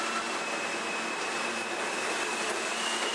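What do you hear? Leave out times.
Alstom-built R160A-2 New York City subway train pulling out of an underground station and picking up speed, a steady loud noise of the cars running over the rails.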